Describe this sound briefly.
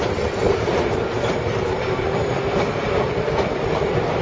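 Vintage R7A 'Arnine' subway car running at high speed in a tunnel, heard from inside the car: a loud, steady clatter of wheels over rail joints, with the repeated knock of flat spots on its wheels.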